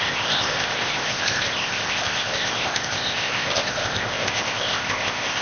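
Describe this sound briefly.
G scale model train running on its track.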